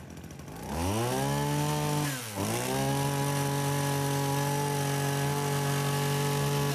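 Small two-stroke brush cutter engine running, revved up hard about a second in, dipping for a moment near three seconds, held at high revs for about four seconds, then let back down to idle near the end.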